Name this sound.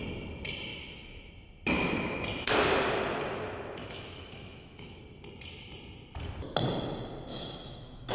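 ping-pong ball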